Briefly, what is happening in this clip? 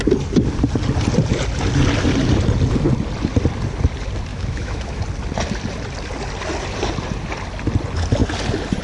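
Wind rumbling on the microphone over sea water washing against the breakwater rocks, with a few sharp clicks and knocks from handling.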